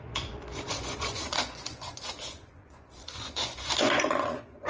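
Plastic toy knife sawing back and forth on a plastic toy pineapple in short scraping strokes, then a louder rasping tear about four seconds in as the toy's halves are pulled apart.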